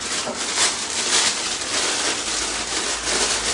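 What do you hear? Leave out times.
Kitchen handling sounds: a few sharp knocks and clicks.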